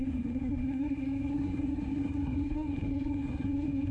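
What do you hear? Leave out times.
FPV quadcopter's motors and propellers humming steadily in cruising flight.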